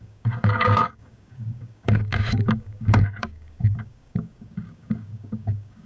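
Irregular knocks, thumps and clicks of someone moving about on a small motorboat's deck close to the microphone, with rustling and buckle clicks from a life jacket being handled. A clattering burst comes about half a second in, and the sharpest knocks come between two and three and a half seconds in.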